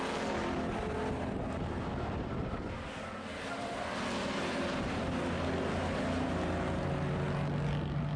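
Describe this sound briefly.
Several stock pickup race truck engines running hard as the trucks lap the oval, their overlapping engine notes rising and falling.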